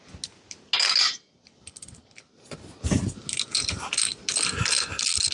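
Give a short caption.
A few knocks and scrapes as a socket is fitted over the spark plug of a Briggs & Stratton Intek engine.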